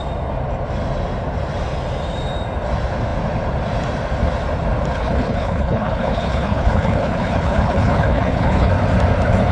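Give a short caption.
Two diesel locomotives, led by Class 47 47727, running over a railway bridge: a steady engine hum with wheel and rail noise.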